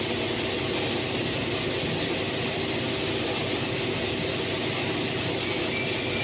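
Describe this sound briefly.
Steady drone of factory machinery: an even noise layered with several constant hums.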